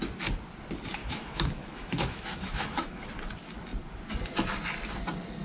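Kitchen knife slicing a thawed permit fish along its bones on a plastic cutting board: faint, irregular clicks and scrapes as the blade meets the board and the fish.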